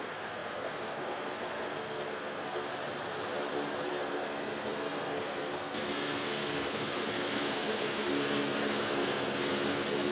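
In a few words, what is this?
aircraft engine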